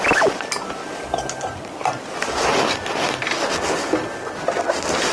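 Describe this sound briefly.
Plastic valve cupping cups being handled on a bare back: short hisses of air and sharp plastic clicks.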